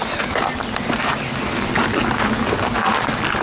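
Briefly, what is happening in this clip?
Irregular footsteps and rustling: soft crackles and light taps at uneven intervals, with no steady sound under them.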